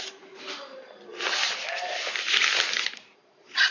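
Rustling and crinkling of a fabric insulated lunch bag as snacks are packed into it and shuffled around inside. It comes in two spells, a longer one in the middle and a shorter one near the end, with a brief hush between.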